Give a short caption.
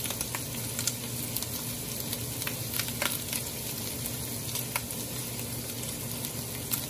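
Chopped pork and onions sizzling steadily as they fry in a metal pot.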